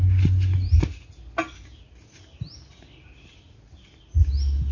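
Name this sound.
bird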